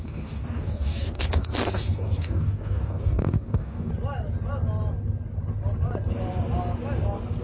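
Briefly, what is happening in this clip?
Inside a moving bus: a steady low drone of engine and tyre noise.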